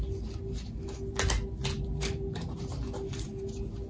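A deck of affirmation cards being shuffled by hand: a few soft card flicks and slaps scattered through, over a faint steady hum.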